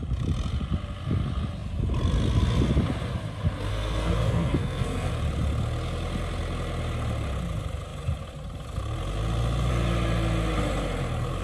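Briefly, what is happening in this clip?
Diesel engine of a Kubota M6040 tractor running steadily under load while it works the field with its front blade and rear disc plough.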